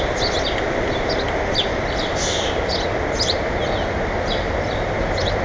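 Birds chirping in short, high calls, several a second, over a steady low rushing noise.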